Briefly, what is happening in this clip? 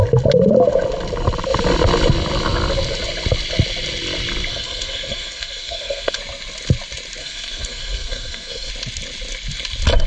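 Water sloshing and gurgling with irregular knocks, muffled as if heard underwater.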